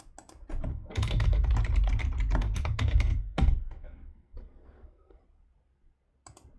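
Typing on a computer keyboard: a quick run of keystrokes lasting about three and a half seconds, then a single sharp click near the end.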